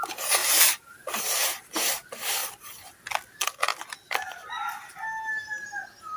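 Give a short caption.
Hands digging and raking through gritty soil in a plastic tub: a string of loud, crunchy scraping rustles.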